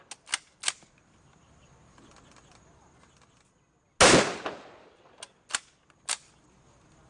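Bolt-action rifle being worked and fired: a few sharp metallic clicks of the bolt being cycled, then one loud shot about four seconds in that echoes away, followed by three more bolt clicks.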